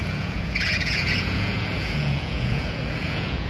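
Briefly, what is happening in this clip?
Off-road vehicle's engine running at low revs as it drives off through mud.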